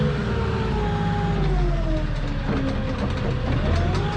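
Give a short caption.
Moffett truck-mounted forklift's engine held at high revs.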